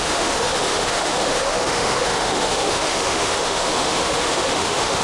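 Steady rushing of flowing water in recirculating aquaculture fish tanks.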